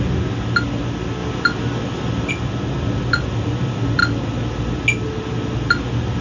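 Phone metronome app clicking steadily at about 70 beats a minute, with a higher-pitched accented click on every third beat.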